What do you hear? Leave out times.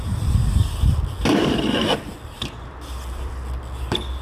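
BMX bike riding a concrete skatepark: tyres rolling with a low rumble, a sharp clack as the bike hits a metal rail.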